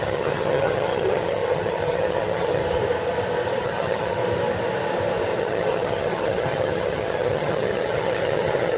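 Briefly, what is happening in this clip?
Steady rushing hiss at steam tank locomotive 78 468 standing at a water crane, even and unbroken.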